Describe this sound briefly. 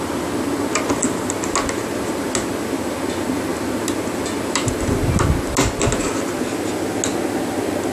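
Irregular light clicks and taps of a plastic hook tool and rubber bands working on the pegs of a plastic band loom, over a faint steady background hum.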